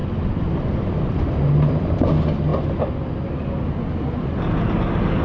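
Boat engine running steadily at low speed, with a constant low hum, while the boat works against the current toward the dock.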